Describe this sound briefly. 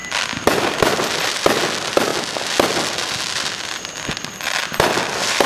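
Aerial fireworks going off: a dozen or more sharp bangs and pops at uneven intervals over a steady hiss.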